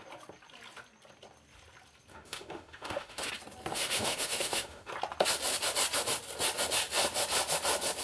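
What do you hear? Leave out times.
A scrubbing brush worked in quick back-and-forth strokes over the grille of an Arno electric fan's guard, in several bursts of scrubbing with short pauses between.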